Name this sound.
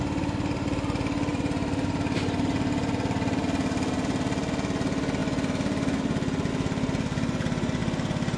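boat engine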